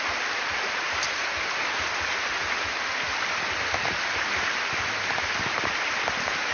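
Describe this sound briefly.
Steady rushing of a mountain stream.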